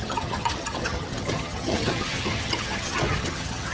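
Batter sizzling in a dimpled cast-iron cake pan over a charcoal stove: a steady hiss with a few small clicks of a metal ladle.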